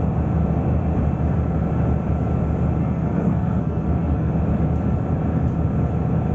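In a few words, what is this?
vehicle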